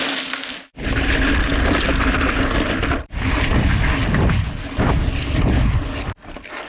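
Mountain bike riding a rough dirt track, heard through an action camera: heavy wind rumble on the microphone, with tyre noise and knocks from the bike over the bumps. The sound breaks off sharply three times as the footage cuts between clips.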